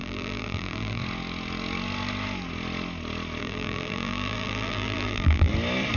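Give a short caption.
Rancher ATV engine running while it is ridden through snow, its pitch rising and falling again and again as the throttle is opened and eased off. Clusters of sharp knocks come through.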